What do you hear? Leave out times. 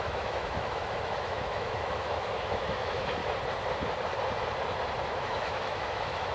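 Freight train cars of boxcars, tank cars and covered hoppers rolling past steadily, with a constant rolling noise and an occasional faint click of wheels over the rails.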